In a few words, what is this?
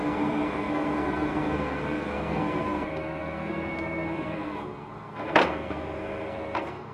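tow truck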